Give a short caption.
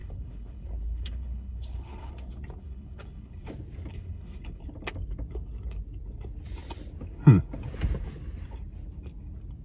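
Close-up chewing of a mouthful of pretzel-bun burger and pickle, with many small wet mouth clicks and smacks over a low steady rumble inside a car.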